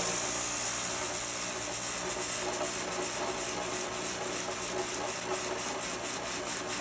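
Electric on-car wheel spinner driving a truck's front tire through a roller pressed on the tread, running with a steady motor hum. A rhythmic ticking from the spinning wheel grows quicker over the last few seconds as the tire speeds up.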